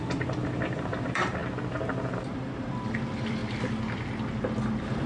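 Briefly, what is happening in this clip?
Cooked apple peels and their syrupy liquid sloshing and pouring from a pot into a metal mesh sieve.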